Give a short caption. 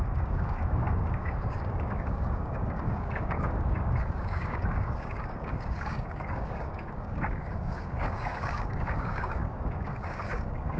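Wind buffeting the microphone and water slapping and splashing against the hull of a kayak moving across choppy water, with irregular short splashes over a steady rush.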